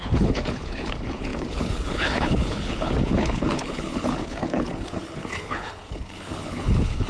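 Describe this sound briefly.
Mountain bike riding down a trail: a steady rush of tyre and air noise, broken by frequent knocks and rattles as the bike hits bumps.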